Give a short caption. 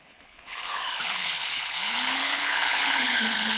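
A few knocks.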